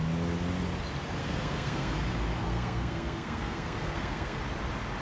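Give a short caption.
Road traffic at a city intersection.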